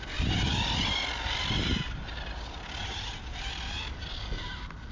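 Electric whine of a 1/10 RC short-course truck's 3800 kV brushless motor on 3S, rising and falling in pitch as the throttle is worked, with a few low rumbles.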